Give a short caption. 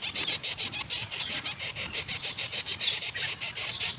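Insect chirping.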